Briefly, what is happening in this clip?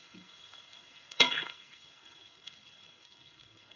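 Beef heart strips and potato cubes sizzling in a cast-iron cauldron while a metal spatula stirs them, scraping against the pot a few times.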